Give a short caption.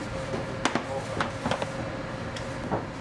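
Metal loaf tins and baking trays clanking and knocking as they are handled, over a steady hum of bakery machinery.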